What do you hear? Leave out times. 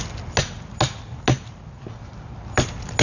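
A hatchet chopping into a resin-soaked fatwood knot in a rotted pine trunk.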